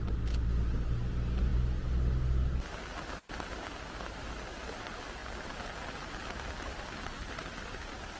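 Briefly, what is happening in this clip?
Low rumble of a car driving, heard inside its cabin.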